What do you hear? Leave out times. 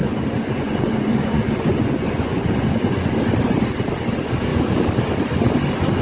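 Motorcycle engine running while riding along a road, with a dense rushing noise over it.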